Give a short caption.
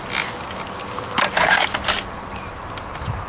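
Sharp metallic clicks and clacks of a Gamo Socom 1250 spring-piston break-barrel air rifle being handled.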